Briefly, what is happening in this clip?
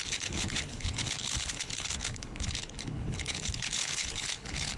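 Plastic 3x3 speed cube's layers being turned fast, in runs of rapid clicking with short pauses between them.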